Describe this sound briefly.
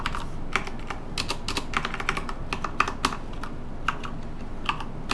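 Typing on a computer keyboard: irregular runs of sharp keystrokes with short pauses between them.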